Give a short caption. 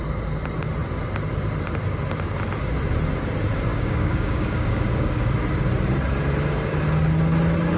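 A 2000 BMW 528i's 2.8-litre inline-six idling just after a cold start, with the coolant still cold. Its engine speed rises and falls a few times.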